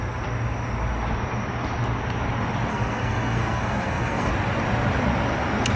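Steady rumbling background noise with a low hum, and a faint click about five and a half seconds in.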